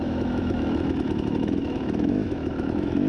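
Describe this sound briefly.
Dirt bike engine being ridden hard, its pitch climbing and dropping again and again as the throttle is worked and the gears change.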